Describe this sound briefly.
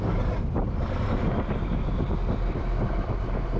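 Trawl fishing boat's engine running steadily, with wind buffeting the microphone.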